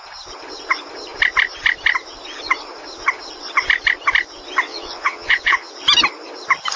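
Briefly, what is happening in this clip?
Calls of rail-family waterbirds: many short calls repeated at uneven spacing, mixed with clicking notes.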